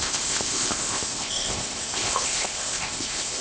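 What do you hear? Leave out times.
Chickens clucking softly in their pen.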